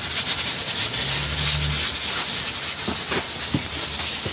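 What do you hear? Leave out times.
Eating sounds of boiled chicken being chewed and handled, with a few sharp clicks of chopsticks and utensils against ceramic dishes.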